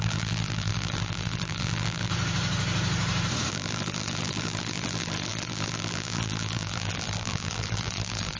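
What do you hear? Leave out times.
Petter single-cylinder diesel engine running steadily while driving a belted generator to make electricity.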